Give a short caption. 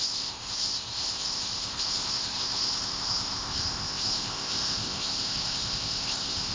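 Cicadas singing in chorus: a steady, shrill, high-pitched drone that pulses in places.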